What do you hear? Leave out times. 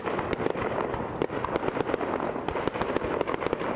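Fireworks display: a continuous, dense barrage of overlapping bangs, pops and crackling from bursting aerial shells and ground effects.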